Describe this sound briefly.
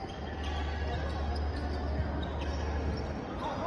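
A basketball being bounced on a hard tiled floor.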